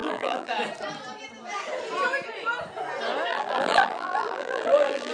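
Several teenagers talking over one another at once, with some laughter mixed in.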